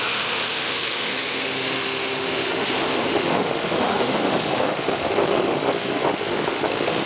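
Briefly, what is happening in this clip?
Light propeller aircraft's piston engine running steadily at low speed.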